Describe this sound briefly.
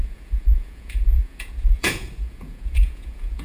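Wind buffeting the microphone in irregular low gusts.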